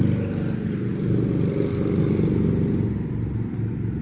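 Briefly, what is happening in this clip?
A steady low engine drone.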